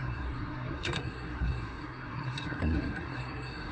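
Small electric motor whining steadily over a low hum. A sharp click comes a little under a second in, and a louder knock about two and a half seconds in.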